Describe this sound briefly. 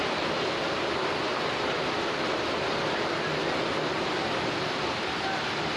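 Steady rushing hiss of steam from an open dandang rice steamer boiling hard over a wood fire.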